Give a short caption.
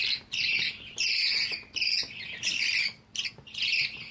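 Budgerigar chicks calling during hand-feeding.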